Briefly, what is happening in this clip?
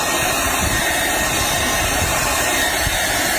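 Hand-held hair dryer running steadily, blowing a baby monkey's wet fur dry after its bath.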